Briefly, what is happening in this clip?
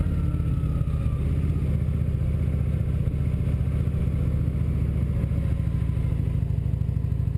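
Motorcycle engine running steadily while riding at road speed.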